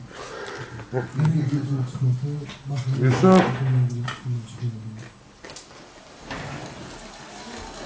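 Indistinct talking in a small room for about the first five seconds, then quieter room noise with a few sharp clicks.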